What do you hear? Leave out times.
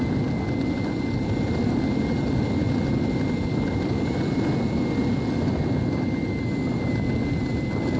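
Metroboard electric skateboard riding fast on asphalt: a loud, steady rumble of the wheels on the road surface, with a thin electric-motor whine that creeps up in pitch as speed builds.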